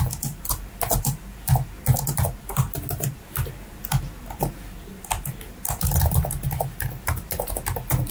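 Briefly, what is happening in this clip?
Computer keyboard typing in irregular bursts of key clicks with short pauses.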